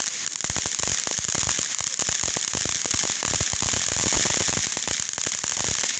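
A ground fountain firework spraying sparks: a steady hiss under rapid, dense crackling pops.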